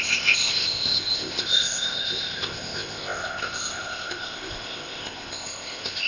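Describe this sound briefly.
Many birds chirping and calling, with short high chirps and whistled notes repeating throughout.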